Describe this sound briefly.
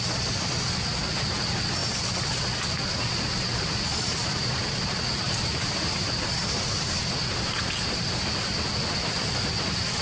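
Steady high-pitched drone of insects such as crickets or cicadas.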